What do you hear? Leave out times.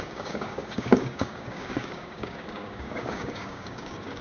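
Hands rummaging through a box of supplies and handling things on a desk: rustles with scattered clicks and knocks.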